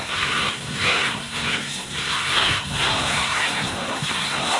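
Garden hose spraying water onto a plastic kids' ride-on tractor, a hissing splash that rises and falls unevenly as the stream moves over the toy.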